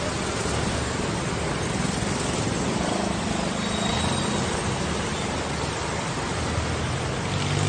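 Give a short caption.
Road traffic noise: a steady low rumble of car and bus engines and tyres.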